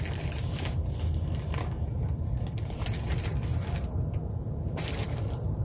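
Crinkles and crackles of a plastic poly mailer bag being handled and turned over, a few sharp crackles at a time, over a steady low rumble.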